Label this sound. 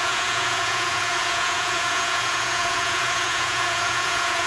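quadcopter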